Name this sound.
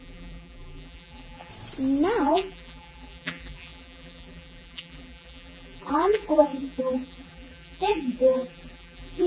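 stapler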